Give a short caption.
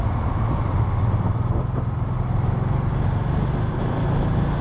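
Can-Am Spyder RS-S three-wheeled motorcycle's engine running under way, mixed with a steady deep rumble of wind buffeting the rider-mounted camera's microphone.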